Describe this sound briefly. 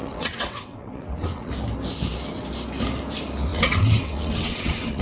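Cardboard shipping carton being handled and opened.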